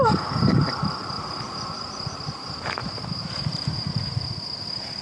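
Crickets chirring in one steady high-pitched drone, over a light low rumble of wind on the microphone. A shouted voice trails off at the very start, and a single click comes about three seconds in.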